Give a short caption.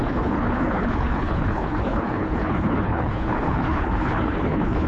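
Steady wind rush and road noise from a Dualtron Thunder 3 electric scooter ridden at speed, around 60 km/h, with the wind rumbling unevenly on the microphone.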